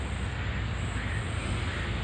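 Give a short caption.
Rural field ambience: a steady high insect drone and a steady low rumble.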